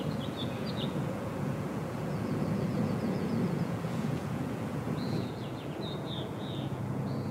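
A small songbird singing several short chirping phrases and a rapid trill, high and thin, over a steady low rumble of outdoor background noise.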